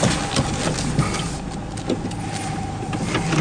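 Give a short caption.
Inside a car's cabin as it creeps along at low speed: a steady engine and road rumble with a constant hum, overlaid by repeated sharp clicks and knocks close to the microphone.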